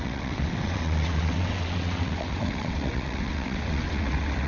Sound effects > Vehicles
Car driving in Tampere. Recorded with iphone in fall, humid weather.
auto, car, city, field-recording, street, traffic